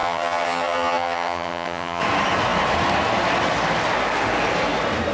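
Football stadium crowd cheering and clapping for a touchdown, a steady roar that fades near the end.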